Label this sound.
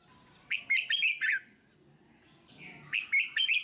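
bulbul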